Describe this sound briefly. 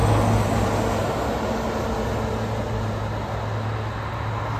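Highway traffic with heavy trucks passing.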